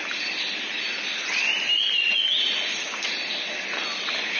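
Tropical rainforest ambience: a steady high insect drone, with a bird's rising, wavering call lasting about a second, starting about one and a half seconds in.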